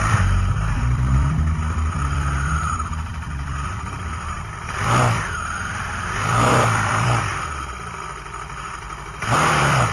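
Honda TRX700XX ATV's single-cylinder engine running at low revs while crawling over rocks, with four short throttle blips in the second half, each rising and falling in pitch.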